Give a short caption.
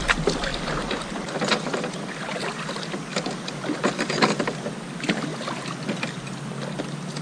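Water splashing as a small bass is let go over the side.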